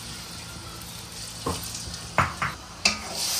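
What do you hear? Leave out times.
Pounded garlic, shallots and ginger frying in oil, sizzling.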